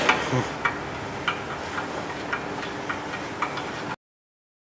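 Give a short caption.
Hand screwdriver driving screws into the top of an aluminum tire-rack support rail.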